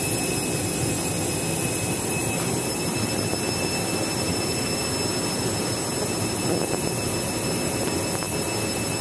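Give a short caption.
Candy Grand'O Vita front-loading washing machine on a spin and rinse cycle: a steady drum rumble.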